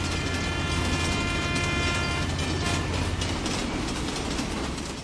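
Battery-powered toy train running along its plastic track: a steady motor hum with many small clicks, fading out near the end.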